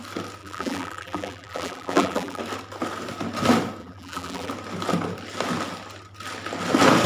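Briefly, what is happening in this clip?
Plastic bags rustling and crinkling and crushed ice crunching and scraping as frozen fish packs are dug out of an ice-filled styrofoam box, in irregular bursts with occasional knocks.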